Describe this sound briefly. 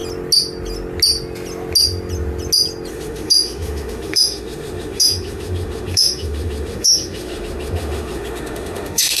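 Lovebird calling.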